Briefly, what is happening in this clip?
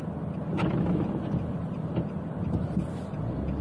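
Car driving on rain-wet city streets: a steady low rumble of engine and tyre noise.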